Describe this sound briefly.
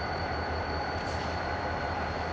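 Diesel locomotive running steadily at close range: a constant low drone with a thin steady whine over it and a few faint clicks.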